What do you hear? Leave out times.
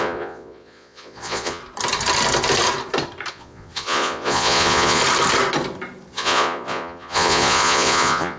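Half-ton manual chain hoist being hauled hand over hand under the load of a roughly 650 lb milling machine.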